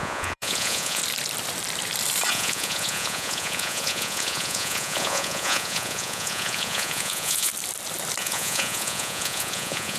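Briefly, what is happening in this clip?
Meat frying in hot oil in a pan over an open wood fire: a steady sizzle with scattered sharp pops and crackles.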